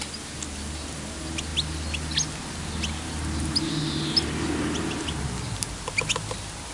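Small songbirds giving short, scattered high chirps while feeding, with a quick run of sharp ticks about six seconds in. A low rumble in the background swells in the middle and fades.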